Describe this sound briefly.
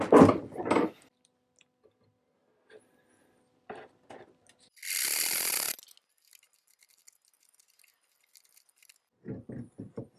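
Painted wooden rocking-chair parts being handled and their mortise-and-tenon joints test-fitted: scattered light knocks and clicks of wood on wood, with scraping and rubbing.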